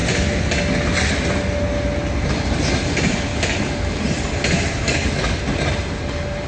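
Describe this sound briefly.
EP1M electric locomotive and its passenger coaches rolling past slowly on arrival at a station, with a steady rumble of wheels on rail.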